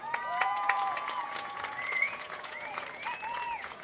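Crowd applauding, with several voices whooping and yelling over the clapping.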